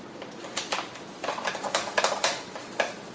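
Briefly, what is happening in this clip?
An old toothbrush scrubbing inside a Shark vacuum's plastic dust canister and metal cyclone screen, wet with foaming glass cleaner: irregular spells of quick, scratchy strokes against the plastic, with short pauses between them.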